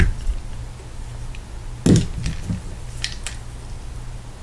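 Small clicks and taps of hand tools and the disassembled fishing reel's frame being handled, with a louder knock about two seconds in, over a low steady hum.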